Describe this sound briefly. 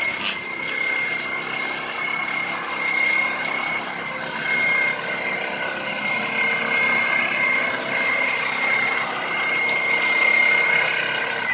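Backpack mist blower's two-stroke engine and fan running steadily at high speed with a constant high whine, blowing out mung bean seed.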